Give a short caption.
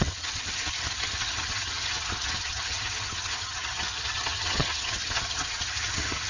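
Curry leaves and mustard seeds sizzling loudly in hot coconut oil, a South Indian tempering being stirred in a kadai, with a few sharp clicks.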